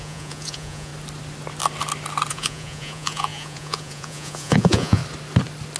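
Small clicks and scrapes of a boy trying to bite into a stone block, then a cluster of sharp knocks about four and a half seconds in and a couple more near the end. A faint steady hum underneath.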